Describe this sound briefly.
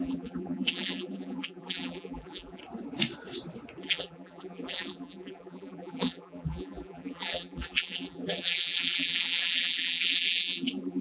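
Hands shaping bread dough into buns on a floured plastic mat: soft irregular taps, pats and rubs as the dough is pleated, folded and rolled.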